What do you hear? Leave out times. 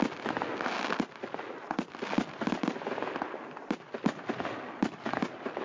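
Aerial fireworks bursting overhead.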